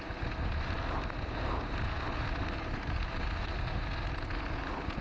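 Steady wind rush and buffeting on the microphone of a camera mounted on a moving bicycle, over a low rumble of the tyres rolling on asphalt.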